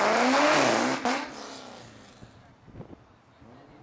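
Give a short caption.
Ford Mustang SVT Cobra's 4.6-litre DOHC V8, fitted with a wet nitrous kit, revving and accelerating hard, its pitch climbing in several rising sweeps.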